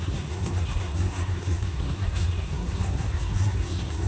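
Medium stainless steel nib of a Parker IM fountain pen writing cursive on Rhodia dot-grid paper: a quick, irregular run of short scratchy pen strokes.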